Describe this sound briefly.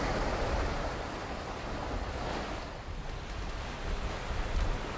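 Seawater rushing and churning past the hull of a sailing catamaran under way.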